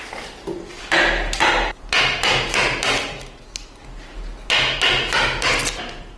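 Metal-headed hammer striking a wood-carving chisel, cutting chips from a roughed-out wooden statue. The sharp, irregular blows come in two runs, with a lull about three and a half seconds in.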